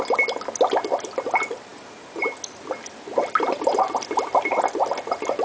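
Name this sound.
bubbling water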